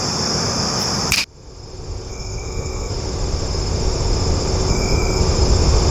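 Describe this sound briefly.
Outdoor ambience of insects, crickets, chirring in a steady high-pitched band over a low rumble that grows louder.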